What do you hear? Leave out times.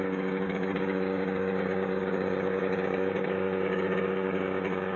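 Rotax 503 DCDI two-cylinder two-stroke engine of a Mosquito ultralight helicopter running steadily.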